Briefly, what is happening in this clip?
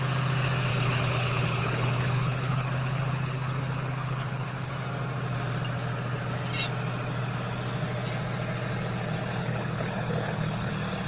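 John Deere 5310 tractor's three-cylinder diesel engine running steadily under load while it drives a Green System rotavator tilling the soil.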